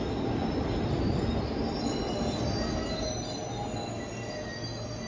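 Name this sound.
subway train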